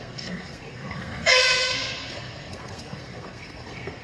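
An arena horn sounds once about one and a half seconds in: a single loud, steady note that dips briefly in pitch at the start, lasts about half a second and then fades away.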